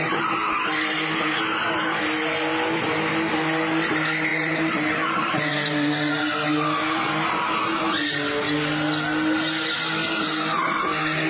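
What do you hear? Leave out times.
BMW drifting with its tyres squealing loudly over a steady engine note.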